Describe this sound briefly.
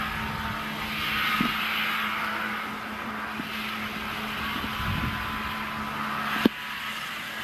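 Snowmobile engine running, its sound swelling and fading several times as it moves about.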